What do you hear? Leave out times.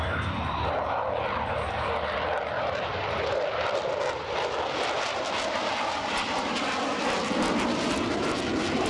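Lockheed Martin F-22 Raptor's twin Pratt & Whitney F119 turbofan engines, loud jet noise during an aerobatic display.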